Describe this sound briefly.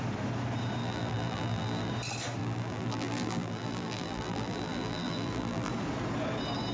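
Steady, loud hum of restaurant kitchen machinery, with a few sharp knocks and clatters from plastic dough trays and lids being handled.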